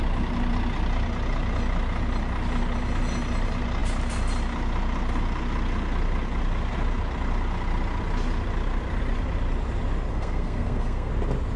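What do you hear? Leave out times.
A tour coach's diesel engine idling close by: a steady low rumble with a constant hum and whine, and a few light clicks and knocks over it.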